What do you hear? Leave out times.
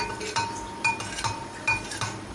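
Metal knife blade tapping against a glass bowl while cutting set mango jelly, each tap giving a short ring.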